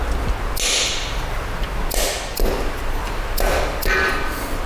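A socket wrench clacking on steel main bearing cap bolts as they are run down on a bare engine block. About five sharp metallic clicks and knocks are spread through it.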